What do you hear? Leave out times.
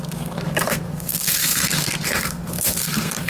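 Hands squeezing and pressing slime mixed with foam beads and white granules, giving crunchy crackling and squishing with sharp pops.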